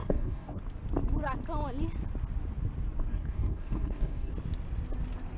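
Wind buffeting the microphone and road rumble from riding along a street, with a few knocks as the camera's vehicle rolls over the paving. A short spoken word comes about two seconds in.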